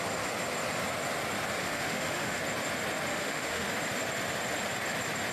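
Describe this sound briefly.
Floodwater rushing through river rapids, a steady, loud noise of churning water.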